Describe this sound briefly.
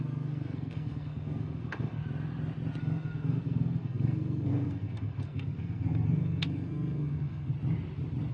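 Engine idling steadily in the engine bay of the owner-type jeep under repair, with a few faint clicks.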